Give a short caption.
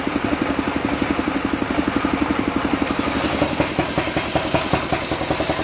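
Engine-driven circular sawmill ripping a waru log lengthwise: the engine runs steadily under load while the big blade cuts through the wood, the cutting noise turning brighter and hissier a few times.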